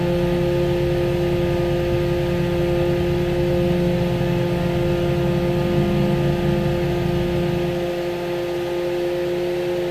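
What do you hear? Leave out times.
A tractor-drawn aerial ladder truck running, heard from inside its rear tiller cab.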